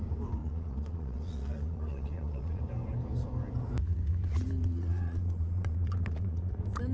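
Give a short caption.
Steady low road and engine noise inside a moving pickup truck's cabin, with faint scattered ticks.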